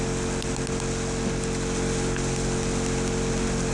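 Outboard motor of a small launch running steadily at low speed, a constant hum over water noise. A quick run of sharp clicks comes in the first second.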